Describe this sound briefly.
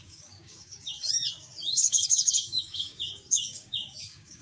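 Male olive-backed sunbird singing.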